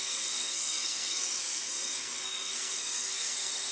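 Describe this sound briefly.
Vacuum cleaner running with a steady hiss and whine.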